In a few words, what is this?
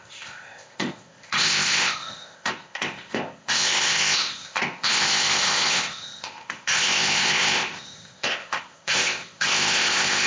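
impact wrench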